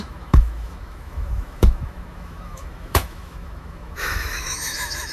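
Three sharp slaps about 1.3 seconds apart, hands being slapped down one on top of another in a hand-stacking game. Near the end a faint hiss comes in.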